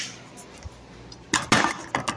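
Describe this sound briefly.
Handling noise as a wooden-framed wall clock is picked up and moved.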